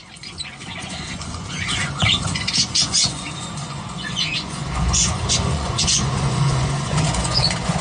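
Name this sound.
parakeet chick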